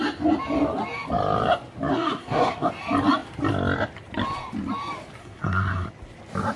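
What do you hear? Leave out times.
Several pigs grunting and squealing, one call after another, as they crowd around to be fed.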